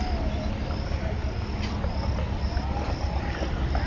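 Cricket chirping steadily, short high chirps about twice a second, over a low steady rumble.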